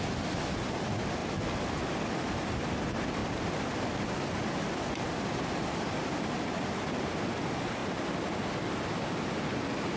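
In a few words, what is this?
stream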